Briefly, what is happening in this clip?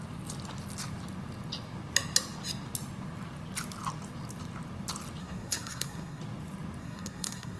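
A woman chewing and slurping spicy vermicelli noodles, close-miked: scattered wet mouth clicks.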